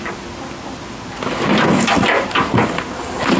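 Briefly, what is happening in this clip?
Short bursts of clattering and rustling as a steel tape measure is run out and handled over corrugated Galvalume metal panels.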